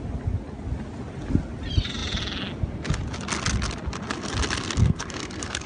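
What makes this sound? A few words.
gull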